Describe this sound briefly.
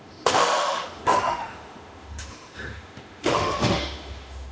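Badminton rackets striking a shuttlecock in a doubles rally: four sharp smacks at uneven gaps, echoing in the hall.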